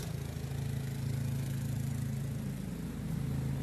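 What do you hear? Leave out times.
A Toro SnowMaster 824 QXE snowblower's single-cylinder four-stroke engine running steadily under load while the machine throws snow.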